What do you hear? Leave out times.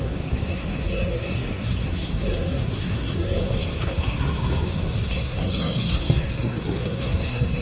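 Wild turkey gobbler gobbling as it comes in to a box call, among songbirds singing.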